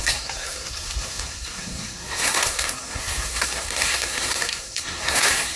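Dry leaves and forest undergrowth rustling and crackling as they are handled and stepped on, in scattered soft crackles that grow busier partway through. A few low bumps come near the end.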